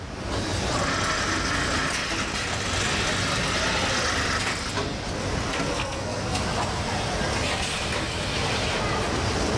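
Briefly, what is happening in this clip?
Automatic pet-food bag-packing machine running: steady mechanical noise.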